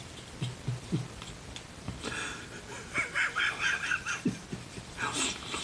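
A man laughing in breathy, wheezing giggles with short gasps. The laugh rises into a higher-pitched wheezy stretch from about two to four seconds in.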